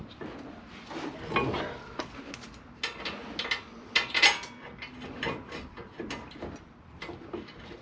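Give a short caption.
Irregular small metallic clinks and scrapes of brake caliper bolts being handled and started by hand into the caliper mounting at the wheel hub.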